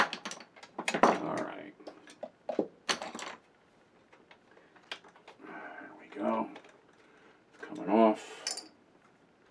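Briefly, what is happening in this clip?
Metal tools and loose parts clinking and knocking on a workbench while a vintage sewing machine head is handled and debris is brushed aside.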